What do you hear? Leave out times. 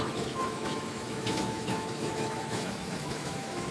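Water jets from an automatic egg washer's spray nozzles hissing and splashing onto its brush rollers, fed by a 12-volt pump, with scattered clicks and knocks.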